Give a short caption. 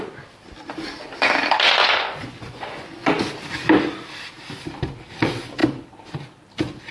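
Wooden dollhouse panels being handled and fitted together: an irregular string of sharp knocks and clatters of wood on wood.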